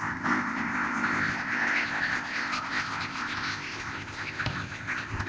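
A large flock of domestic ducks quacking together: a steady, dense mass of many overlapping calls.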